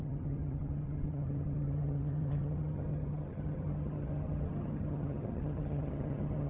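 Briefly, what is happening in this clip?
2004 Chevy Avalanche's 5.3-litre V8 and road noise heard from inside the cab as the truck accelerates.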